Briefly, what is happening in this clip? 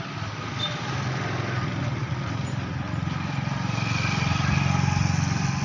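Motorcycle engine running close by.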